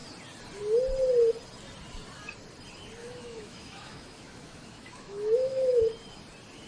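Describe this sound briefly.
Bleeding-heart dove calling.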